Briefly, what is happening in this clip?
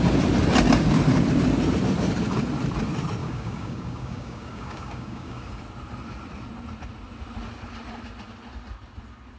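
Single-car diesel railcar approaching, passing close by and running away.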